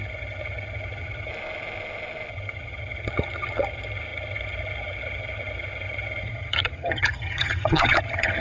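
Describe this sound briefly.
Steady underwater hum and hiss.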